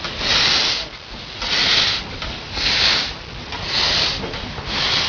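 The 1936 German-built narrow gauge steam locomotive ELF pulling away, its exhaust coming as five hissing chuffs about one a second, the beat quickening slightly. Steam blows from the cylinders as it starts.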